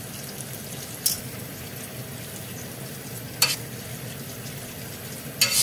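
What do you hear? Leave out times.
Metal tongs clicking and scraping against a stainless steel frying pan while spaghetti is tossed in garlic and olive oil over a soft sizzle. The clicks come in scattered clusters over a steady low hum.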